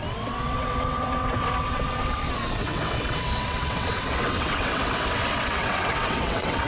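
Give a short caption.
Electric motor and propeller of a radio-controlled Cessna 182 model whining as it taxis back after landing.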